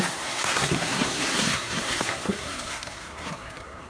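A horse pawing at shallow creek water with a front hoof: a run of splashes, about three a second, that die away in the second half.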